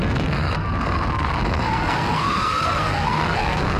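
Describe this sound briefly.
Loud, steady rushing noise of traffic and wind on a handheld camcorder's microphone.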